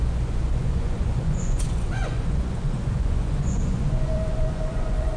Radajewo, bike path along Warta river - forest abmience
(binaural recording) summer ambience in the forest near Radajewo village. (roland r-07 + luhd PM-01 bins)